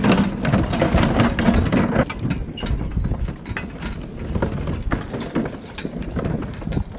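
Team of Percheron draft horses pulling a snow roller over packed snow: irregular hoofbeats and knocks over the low rumble of the rolling drum.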